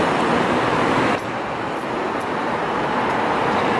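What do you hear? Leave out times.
Steady road traffic noise.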